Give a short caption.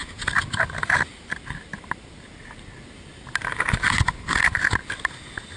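Close, intermittent scraping and clicking in four short clusters, with quiet gaps between them.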